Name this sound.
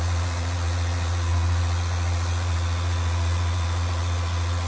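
power driver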